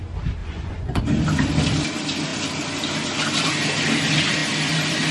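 A click, then water running steadily from about a second in.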